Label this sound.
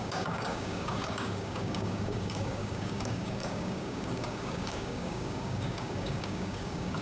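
computer keyboard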